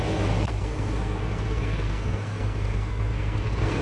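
Steady outdoor rumble and hiss at the shore, wind on the microphone with the surf behind it, with no distinct event standing out.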